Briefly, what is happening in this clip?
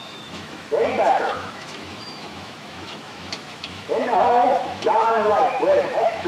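An announcer talking in several short spells over the steady, low idle of a super stock pulling tractor's engine.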